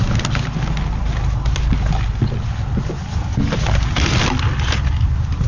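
Footsteps on concrete, then a paper takeout bag rustling briefly about four seconds in as it is set down.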